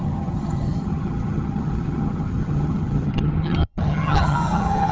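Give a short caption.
Steady engine and tyre noise heard inside a vehicle's cabin at highway speed.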